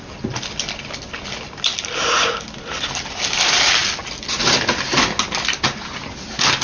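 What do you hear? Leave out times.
Close-miked mouth sounds of a person chewing and biting a cheeseburger, with soft, scattered wet clicks and smacks.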